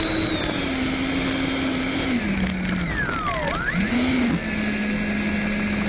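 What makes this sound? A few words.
ducted fan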